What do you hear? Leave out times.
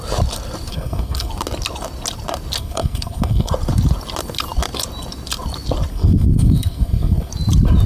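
Close chewing and lip-smacking of a man eating with his fingers, picked up by a clip-on microphone on his shirt.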